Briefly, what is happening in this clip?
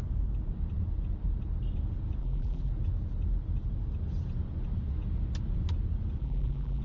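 Car driving: a steady low rumble of engine and road noise, with scattered sharp clicks now and then.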